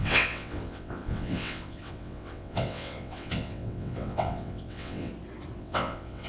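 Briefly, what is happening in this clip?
Dishes and cutlery clinking and knocking at irregular intervals as food is eaten.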